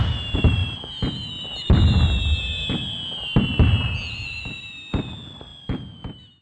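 Fireworks: about eight sharp bangs spread over several seconds, with high whistling tones slowly falling in pitch, fading overall and cutting off suddenly near the end.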